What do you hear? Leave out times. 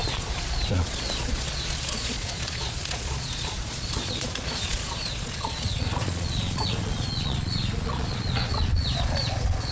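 Chicks peeping: runs of short, high, falling chirps repeated throughout, with a few sharp clicks in between.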